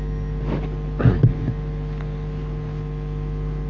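Steady electrical mains hum, with a few brief knocks about a second in, the loudest near a second and a half.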